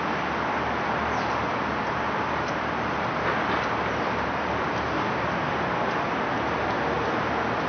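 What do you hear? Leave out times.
Steady waterfront ambience: an even rush of noise with a low engine throb underneath and a few faint, short bird chirps.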